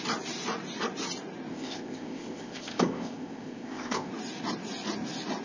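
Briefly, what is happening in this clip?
Scissors cutting through a paper pattern sheet.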